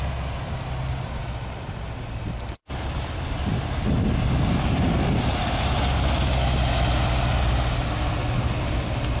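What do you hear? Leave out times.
Air-cooled flat-four engine of a classic Porsche 356 convertible running at low revs as it drives past in city traffic, a steady low engine note heard in two clips cut together.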